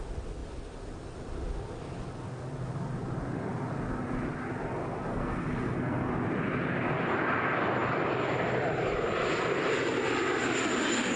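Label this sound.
turboprop airliner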